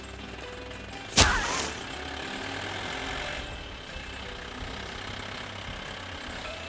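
Tractor engine sound idling steadily, a dubbed effect for a hand-pushed toy tractor. About a second in there is one sudden loud crack with a short ringing tail.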